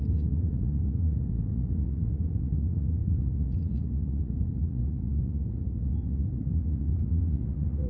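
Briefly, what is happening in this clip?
Steady cabin noise inside a jet airliner on landing approach with flaps extended: a loud low rumble of engines and airflow with a steady hum tone above it.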